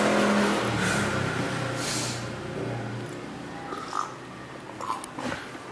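A passing vehicle's engine, steady at first and fading away over the first two seconds, followed by quiet with a few faint clicks near the end.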